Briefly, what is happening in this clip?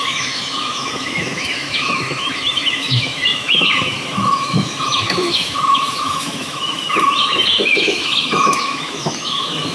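Forest ambience of many birds chirping and singing, with one call repeating the same mid-pitched note over and over.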